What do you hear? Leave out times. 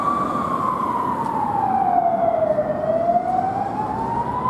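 Fire truck pulling out, with engine and road noise.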